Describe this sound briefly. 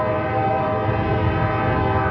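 Freight train horn sounding three blasts.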